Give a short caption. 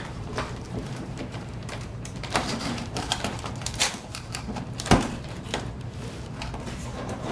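Utility knife slitting a cardboard box, with irregular scraping and clicking as the blade runs along the cardboard and the box is handled and pulled open. A faint steady low hum sits underneath.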